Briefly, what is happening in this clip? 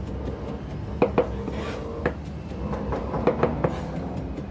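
Large kitchen knife chopping vegetables on a plastic cutting board.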